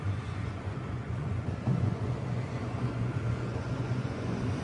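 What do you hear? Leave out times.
Steady drone of a Scania multi-axle coach's engine with tyre and road noise, heard from the driver's cabin at highway speed.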